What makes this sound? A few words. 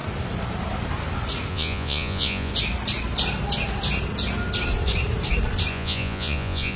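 animal call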